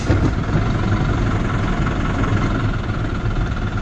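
Steady low engine rumble of a motor vehicle, heard from inside its cab.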